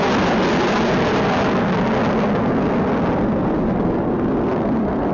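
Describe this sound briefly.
Steady jet-engine roar of a formation of F-16 Fighting Falcon fighter jets flying overhead. The high hiss dulls a little in the later part.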